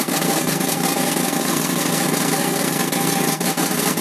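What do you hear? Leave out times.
Mazda 13B peripheral-port rotary engine running loud, with a rapid pulsing exhaust note.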